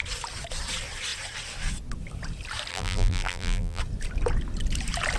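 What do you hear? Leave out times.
A metal camp pan being scrubbed by hand in lake water at the shore: steady rubbing and scraping with water splashing and trickling, and a few sharp clinks.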